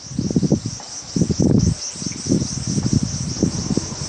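Insects chirring steadily in a high, slightly pulsing drone, with irregular low gusts of wind buffeting the microphone, strongest about one and a half seconds in.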